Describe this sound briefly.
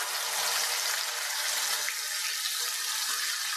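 Wet onion, ginger, garlic and cashew paste sizzling steadily as it goes into hot oil in a kadhai.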